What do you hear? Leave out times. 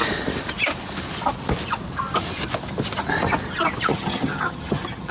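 Meat chickens clucking in short, scattered calls while a bird is handled, with a few sharp knocks.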